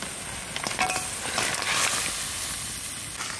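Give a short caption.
A wok of broth boiling with a steady hiss.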